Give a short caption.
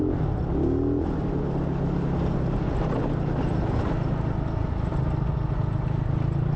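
An engine running steadily at a constant speed.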